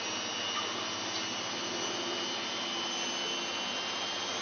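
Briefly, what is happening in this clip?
Samsung WF8804RPA washing machine in its final spin, the drum running steadily at speed, with a steady high whine over an even rushing hum.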